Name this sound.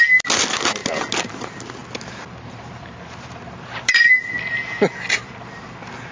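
baseball bat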